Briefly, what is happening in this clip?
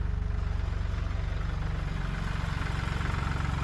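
Old farm tractor engine running steadily, heard up close.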